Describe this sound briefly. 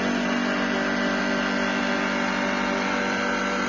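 Automatic CNC wood lathe turning a long wooden blank, its cutter peeling off shavings.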